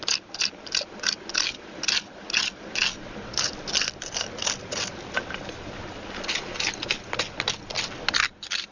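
Gravel and small stones being scraped off shallow rock bedrock with a hand tool, in quick repeated scraping strokes, about three a second, with a brief pause near the end.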